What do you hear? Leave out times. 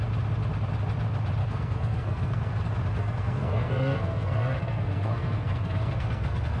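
Several snowmobile engines idling together in a steady low drone.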